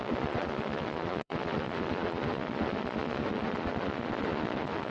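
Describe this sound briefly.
Many machine guns firing at once in continuous, overlapping automatic bursts.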